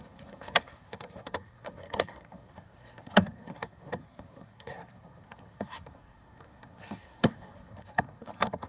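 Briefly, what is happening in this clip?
Aftermarket door pocket being pressed into a Jeep Wrangler JK's door panel, its tabs snapping in: a string of irregular clicks and knocks.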